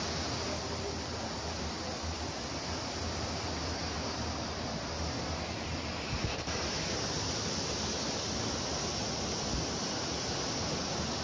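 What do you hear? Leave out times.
Muddy floodwater rushing in a torrent along a roadside channel.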